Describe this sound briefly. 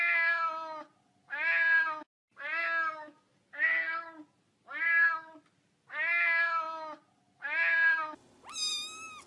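Domestic cats meowing in turn, one recording after another.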